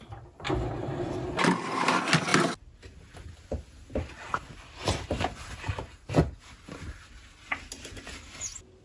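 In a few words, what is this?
dishwasher rack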